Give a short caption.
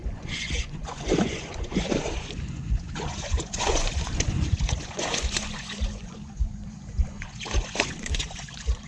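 Hooked fish splashing and thrashing at the water's surface close to a rocky bank as it is played in, in irregular bursts with short knocks between.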